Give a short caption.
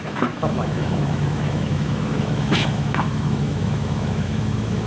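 A kick landing on a hanging heavy bag.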